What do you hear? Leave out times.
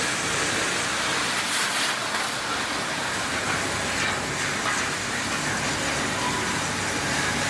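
Steady rush of running water and machinery in a washing tank of shredded plastic flakes, with three short louder sounds spread through it.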